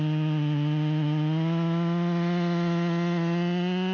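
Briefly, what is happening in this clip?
Husqvarna 572 XPG two-stroke chainsaw running at full throttle with its chain buried in a thick red beech log. The engine holds a steady pitch under load, dipping briefly a few times as the cut bogs it and recovering each time.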